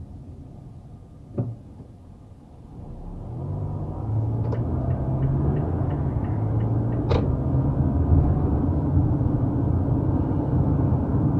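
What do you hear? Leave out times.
Car engine and tyre rumble heard from inside the cabin of a moving car.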